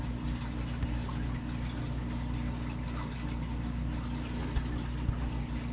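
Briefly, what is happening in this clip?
Room tone: a steady low hiss with a constant hum, and faint clicks and rubbing as a hard plastic grading slab is turned over in the hands.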